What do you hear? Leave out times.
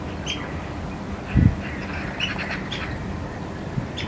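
Birds giving scattered short, sharp calls over a steady low background rumble.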